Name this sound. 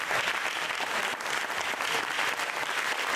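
applause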